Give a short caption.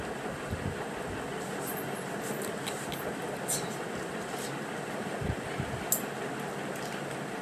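A room cooling fan running with a steady whoosh.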